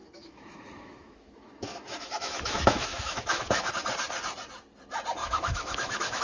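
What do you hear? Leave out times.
Wooden pizza peel scraping back and forth across a round baking pan dusted with flour or meal, as a dough boule is worked off the peel onto it.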